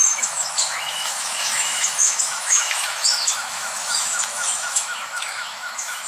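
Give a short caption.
Tropical forest birds chirping and calling, many short high notes from several birds over a steady background hiss.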